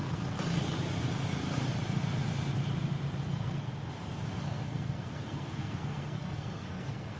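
Steady low rumble of a motor vehicle engine running, with a rushing hiss over it, easing slightly about halfway through.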